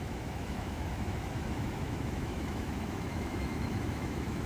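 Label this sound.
ocean waves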